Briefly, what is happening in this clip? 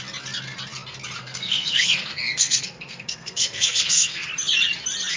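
Several cockatiels calling over one another with rapid chirps and squawks.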